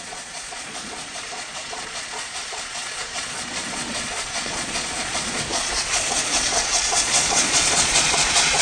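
Weeden No. 38 toy steam engine running slowly under steam: a quiet, even rhythm of exhaust puffs over a steam hiss, growing gradually louder.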